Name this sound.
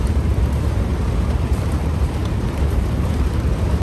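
rain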